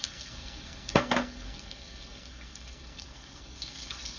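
Hot oil sizzling steadily in a wok as ginger goes in to fry, with a sharp knock about a second in and a few lighter clicks.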